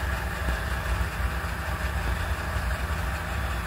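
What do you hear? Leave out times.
Steady low rumble with a faint even hiss above it, a constant machine-like background hum with no distinct events.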